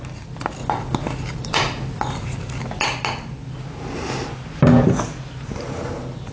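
Kitchen utensil clinks: a metal spoon scraping and tapping against a small bowl and a stainless steel mixing bowl, several short sharp clicks, then one louder, duller knock just before five seconds in.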